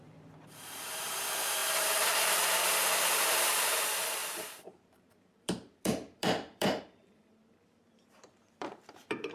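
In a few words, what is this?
milling machine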